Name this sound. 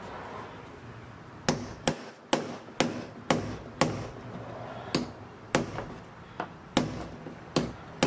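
hammer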